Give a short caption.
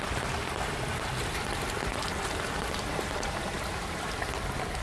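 Rain-swollen stream running steadily, with scattered sharp taps over the water noise.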